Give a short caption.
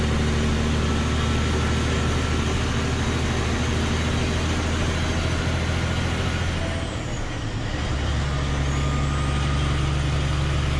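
Semi truck's diesel engine running steadily under way.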